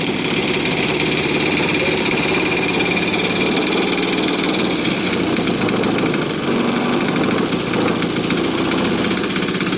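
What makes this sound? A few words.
model aircraft engine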